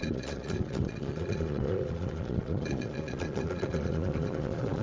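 A boat's motor running steadily underway, with irregular sharp clicks and knocks over the hum.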